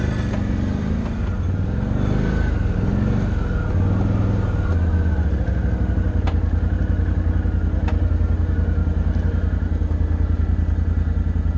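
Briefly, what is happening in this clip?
Can-Am Outlander ATV engine heard from the rider's seat, its revs rising and falling again and again over the rough trail.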